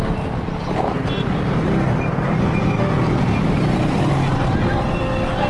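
Small two-wheeler engine running at low speed, with steady road and wind noise.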